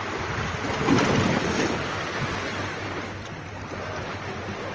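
Sea waves washing against a rocky shore, with wind rumbling on the microphone; the wash swells about a second in and eases off again.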